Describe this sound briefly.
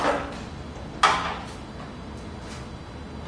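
Plastic clicks and knocks as LED lamp power connectors are plugged together and handled on a plastic hydroponic rack.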